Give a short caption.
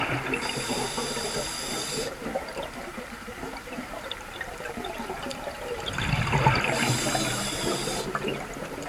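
Scuba diver breathing through a regulator underwater, faint.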